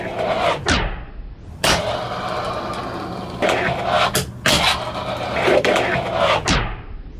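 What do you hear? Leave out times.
Fingerboard wheels rolling across a desk in four runs, each run broken by sharp clicks of the tail snapping and the board landing. Each roll dies away as the board slows.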